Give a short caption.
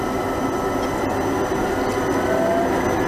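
Cabin noise of a Boeing 737-800 rolling on the ground, its CFM56 engines running as a steady rumble with a faint rising whine.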